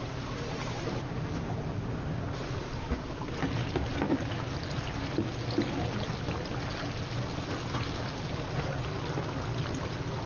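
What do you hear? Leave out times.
Hot oil in a deep fryer sizzling steadily as battered tempura pieces fry.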